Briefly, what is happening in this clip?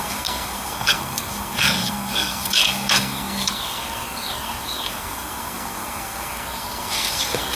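Putty knife scraping across a wooden board as Bondo body filler is mixed with its hardener: short scrapes and taps.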